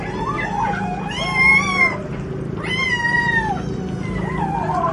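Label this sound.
cat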